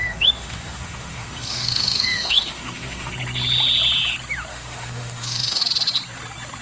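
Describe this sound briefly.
A shallow stream running over rocks, with repeated high-pitched animal calls over it.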